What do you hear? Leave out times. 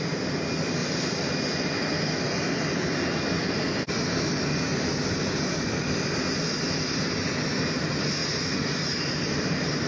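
Tupolev Tu-134's two rear-mounted Soloviev D-30 turbofan engines running, a loud steady jet rush with a high whine held at one pitch.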